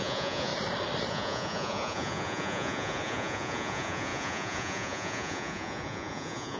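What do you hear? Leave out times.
Hand-held gas torch flame burning with a steady rushing hiss as it chars the surface of a wooden plank.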